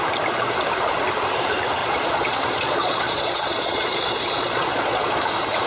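Steady background hiss with no speech, growing a little brighter for about a second midway, with a few faint ticks.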